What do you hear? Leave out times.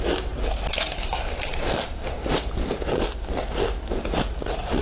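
Shaved ice being eaten by the spoonful, crunching between the teeth: a dense, irregular run of crisp crackles and crunches, over a steady low hum.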